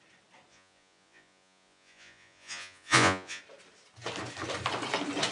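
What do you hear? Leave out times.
Hand wire strippers clicking faintly as insulation is stripped off thin fixture wire.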